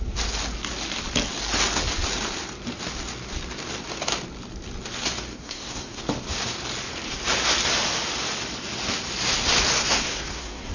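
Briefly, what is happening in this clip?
Clear plastic packaging bag crinkling and rustling as it is worked off a packaged terrarium screen top.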